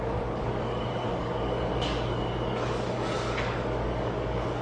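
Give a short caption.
A motor running steadily: a constant machine hum with a noise bed.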